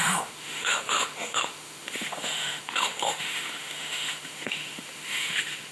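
Short breathy snorts imitating a pig: four in the first second and a half, then two more about three seconds in. A single sharp click follows a little before five seconds in.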